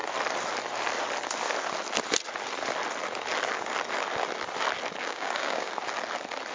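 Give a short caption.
Horses walking single file along a narrow brushy trail: a steady crackling rustle of leaves and branches brushing past.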